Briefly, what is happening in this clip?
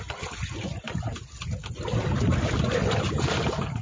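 Water splashing and trickling as a large tuna, held by the tail, is dipped and swished in the sea, with gusts of wind rumbling on the microphone.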